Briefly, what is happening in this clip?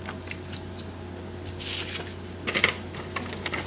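Light handling noises over a steady low hum.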